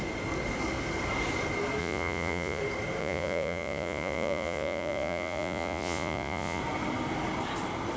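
Interior of an MTR Hyundai Rotem IKK-train accelerating away from a station, heard from inside the passenger car. A steady high whine from the traction equipment runs over the rumble of the wheels on the track. A lower motor tone climbs in pitch as the train picks up speed.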